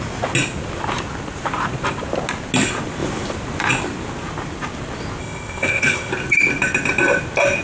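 Metal fork clicking and scraping on a ceramic plate while twirling noodles: scattered light clicks, then a denser run of ringing scrapes about two-thirds of the way in.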